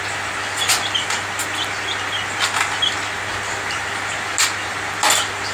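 Red-tailed black cockatoo's beak clicking on a plastic bucket lid: two sharp clicks in the second half, over faint, scattered high chirps.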